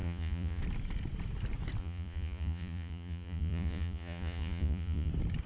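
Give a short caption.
Mountain bike descending a rough grass-and-dirt singletrack, heard from a bar-mounted action camera: wind buffeting the microphone, with the bike rattling and knocking irregularly over the bumps.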